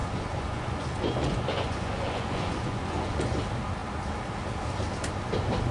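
KiHa 187 diesel railcar running at speed, heard from inside the cab: a steady low engine and running rumble with wheels clacking over rail joints now and then. An oncoming diesel train passes on the adjacent track about a second or two in.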